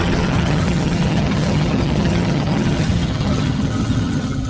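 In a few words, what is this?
jackhammer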